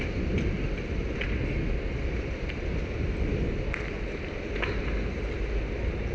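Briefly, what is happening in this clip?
Outdoor street ambience: a steady low rumble with a few faint sharp clicks.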